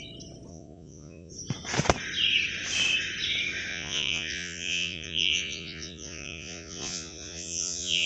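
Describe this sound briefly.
Forest birds chirping in repeated short, high phrases, with a few sharp clicks now and then.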